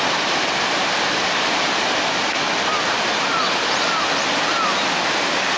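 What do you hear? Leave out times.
Steady rushing of a shallow river running over rocks and rapids.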